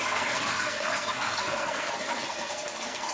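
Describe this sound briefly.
Toilet flushing.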